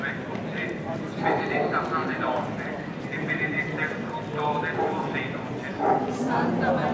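Many people talking at once in an overlapping murmur of voices as a crowd walks along a stone-paved street, with footsteps on the cobbles.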